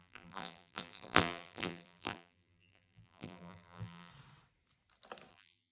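Pink plastic lid pressed onto a plastic food tub: a run of sharp plastic clicks and crackles, the loudest about a second in. A few softer clicks and a rustle follow as the lid is handled again near the end.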